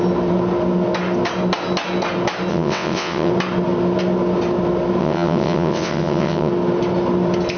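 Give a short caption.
Sharp metallic clicks and knocks as a freshly plasma-cut 3/8-inch 316 stainless steel flange is pried loose and lifted from its plate with locking pliers, mostly in the first two-thirds, over a steady machine hum.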